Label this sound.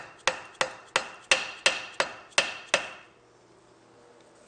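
hammer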